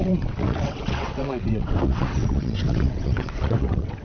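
Wind on the microphone and small waves lapping against the side of a boat, a steady low rumble with a few faint knocks.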